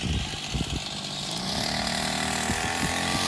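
A small engine drones steadily, coming up about halfway through, with its pitch rising slightly.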